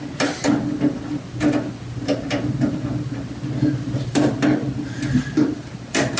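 Precision screwdriver driving screws into a Dell Inspiron 530's steel case: irregular sharp clicks and scrapes of the bit and screw against the metal, over a low steady hum.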